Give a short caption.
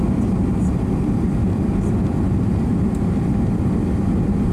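Steady engine and airflow noise inside a jet airliner's cabin on final approach.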